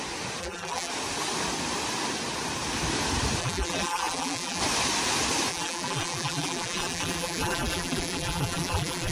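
Rough surf breaking and washing over a rocky shore, the rush of water swelling gradually to a peak near the end, with wind buffeting the microphone.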